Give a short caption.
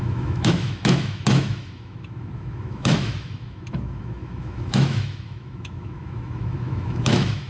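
Hammer blows on a steel punch, driving a bearing race into a tractor's front planetary hub.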